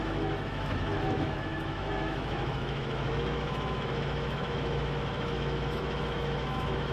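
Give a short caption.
Diesel tractor engine running steadily.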